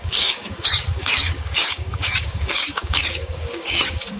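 Hands handling an Okuma Epixor XT 20 spinning reel close to the microphone: a run of short scraping rustles, about two a second.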